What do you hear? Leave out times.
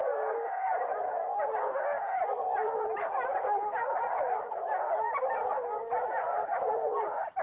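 Hound baying almost without pause, long wavering howls broken by a few short gaps, as it holds a mountain lion at bay.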